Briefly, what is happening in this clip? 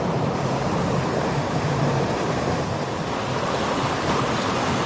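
Small mountain stream running over a riffle into a pool: a steady rush of water.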